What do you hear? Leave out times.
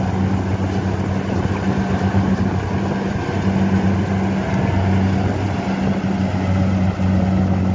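Crawler rice combine harvester running steadily while cutting and threshing standing rice: a continuous engine drone with the machinery's noise over it.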